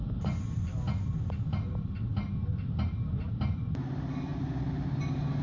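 Metra commuter train rolling on the rails, heard from on board: a low rumble with a regular clicking of the wheels about three times a second. About three and a half seconds in it changes abruptly to the steady, low drone of a Metra diesel locomotive running at a station platform.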